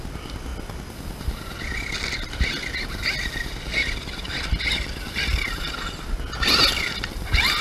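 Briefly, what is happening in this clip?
Electric RC truck running.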